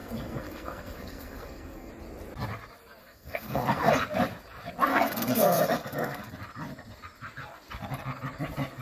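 Several Jindo dogs play-fighting, panting and growling, with the loudest bout of growls and snarls from about three and a half to six seconds in.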